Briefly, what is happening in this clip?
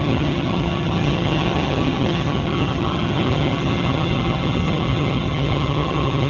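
KiHa 120 diesel railcar running on the line, heard on board: a steady engine drone under power.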